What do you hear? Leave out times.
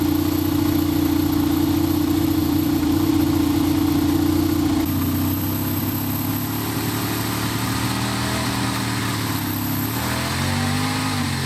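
Howin FS-V800 four-stroke V8 model engine running. It is revved up and down several times, with steady stretches between the revs.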